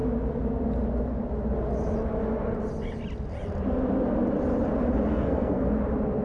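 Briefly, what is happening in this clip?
A motorboat's engine running steadily over a low rumble, its pitch shifting several times.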